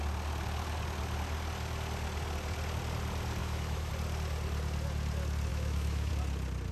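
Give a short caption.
Vintage biplane's piston engine running at low power as it taxis on the grass, a steady low drone with propeller noise.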